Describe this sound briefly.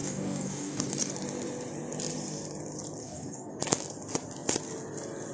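Plastic parcel wrapping crinkling and rustling as it is handled and opened.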